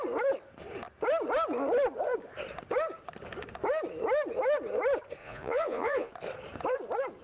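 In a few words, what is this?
dog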